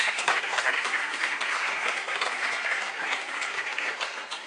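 Crowd applauding: many people clapping together, starting abruptly and easing off slightly near the end.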